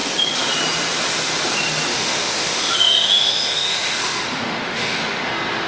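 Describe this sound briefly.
R68 subway train braking into an underground station: steady wheel and rail rumble with short high squeals from the wheels and brakes.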